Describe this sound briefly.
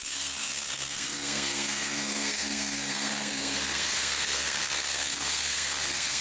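Pressure washer running steadily, its motor and pump humming under the hiss of the water jet as it sprays down a tractor's engine.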